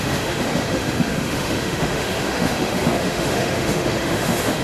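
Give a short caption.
Norfolk Southern freight train of covered hopper cars rolling past at steady speed: the continuous rumble and clatter of steel wheels on the rails.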